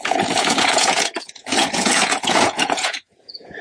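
Hard objects scraping and clattering as they are handled, in two spells of about a second and a second and a half, with a short gap between.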